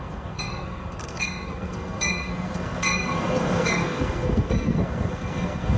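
Amtrak Pacific Surfliner bilevel passenger train pulling into a station, cab car leading, its bell ringing a little more than once a second. The rumble of the cars rolling past grows louder about three seconds in, over a faint steady wheel or brake squeal.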